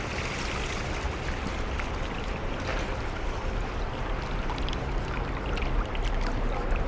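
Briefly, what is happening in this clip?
Steady rushing water with a low hum underneath.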